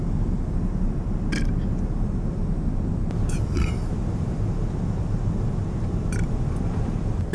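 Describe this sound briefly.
Steady low rumble of a jet airliner's cabin in flight, with a few brief clicks and rustles scattered through it.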